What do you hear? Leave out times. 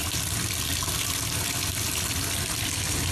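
Bathtub tap running steadily, a stream of water splashing onto the bottom of a nearly empty tub as it fills.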